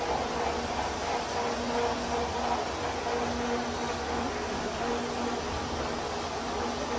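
Continuous rotary carbonization furnace running: a steady rushing, blower-like noise with a constant hum underneath.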